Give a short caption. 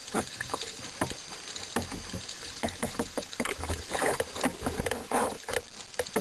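Water churning and bubbling heard underwater, with many irregular knocks and clicks, as a speared moray eel thrashes on the spear shaft.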